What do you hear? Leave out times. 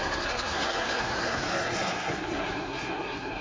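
Turboprop turbine engine of an RC scale model Embraer T-27 Tucano in flight: a steady high whine over a lower engine tone, with the pitch slowly sinking as the model passes.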